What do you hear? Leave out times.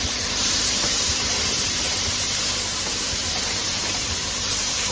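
Automatic flat-bottle filling, plugging and capping machine running.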